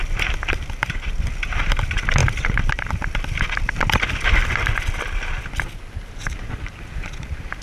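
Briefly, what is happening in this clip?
Scott mountain bike descending rocky, loose singletrack: tyres crunching and skittering over stones and the bike rattling over the bumps in uneven louder stretches, with wind rumbling on the microphone.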